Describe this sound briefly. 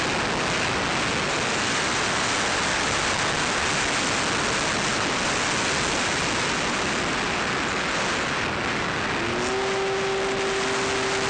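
Electric motor and propeller of an Apprentice S15e RC trainer plane, heard from its onboard camera as a steady whine under loud wind rush on the microphone.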